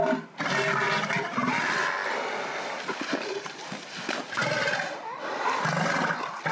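Bull elephant seals calling at each other in a dominance face-off, a series of pulsed, throaty threat calls. The longest call lasts about a second and a half, starting about half a second in, and shorter calls follow near the end.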